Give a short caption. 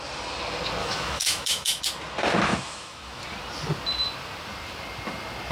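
Large folding knife being opened by hand.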